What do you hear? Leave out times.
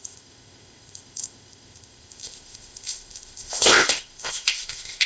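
Tarot cards being handled and laid on a table: faint papery slides and small taps of card stock.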